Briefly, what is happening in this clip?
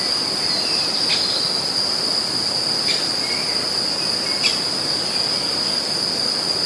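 A steady, high-pitched insect trill.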